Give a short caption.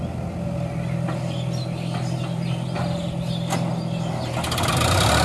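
Diesel engines running steadily: the Sonalika tractor's three-cylinder diesel idling beside a working excavator, with a few knocks as a bucket of soil is dropped into the trolley.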